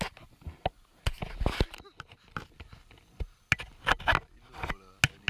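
Irregular close knocks, clicks and rustles of hands, clothing and gear moving against a body-mounted camera while a small hooked fish is handled on rod and line.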